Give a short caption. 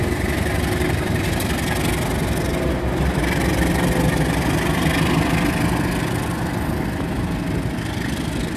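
Diesel-electric locomotive moving a train on the station tracks during shunting, its engine droning steadily with the rumble of the train.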